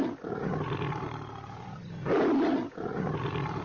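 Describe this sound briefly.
A sequence of animal calls: a goat bleating in two wavering calls.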